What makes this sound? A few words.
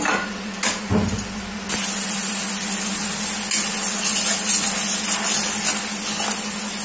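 frying pan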